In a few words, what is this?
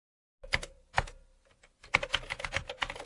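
clicks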